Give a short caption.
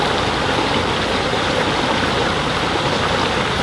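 Shallow stream flowing over rocks: a steady rush of running water.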